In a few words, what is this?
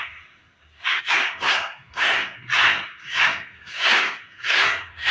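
hand tool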